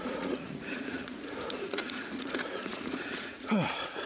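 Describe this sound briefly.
Mountain bike ridden over dirt singletrack.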